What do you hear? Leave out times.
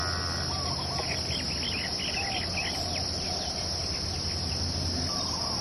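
Insects trilling steadily at a high pitch, with short bird chirps now and then.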